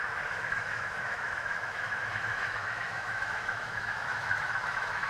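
Model trains running steadily on the layout's track. The Hornby Class 50's sound decoder plays a diesel engine sound through its bass reflex speaker, over the steady run of wheels and motors.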